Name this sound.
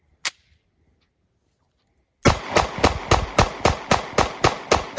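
pistol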